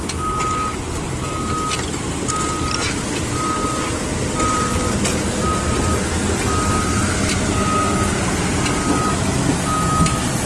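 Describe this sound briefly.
Caterpillar 320D tracked excavator's diesel engine running as the machine travels over mud.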